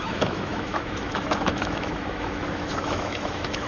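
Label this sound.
traffic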